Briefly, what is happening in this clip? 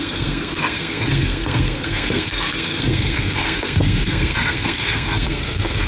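Minced garlic sizzling gently in a nonstick pan over low-medium heat, stirred with a silicone spatula that scrapes and knocks against the pan now and then.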